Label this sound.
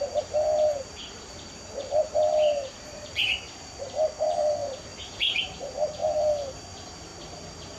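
spotted dove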